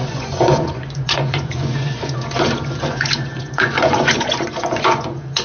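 Wooden spatula stirring water in a metal pot of beef trotters and onions: the water sloshes and splashes, with about eight irregular knocks and scrapes of the spatula against the pot.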